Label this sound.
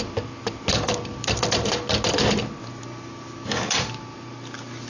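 camera equipment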